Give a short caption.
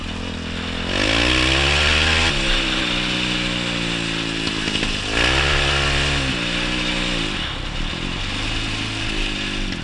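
Yamaha YFZ450 quad's single-cylinder four-stroke engine under hard riding, revving up again and again with rising pitch and dropping back as it shifts or backs off the throttle.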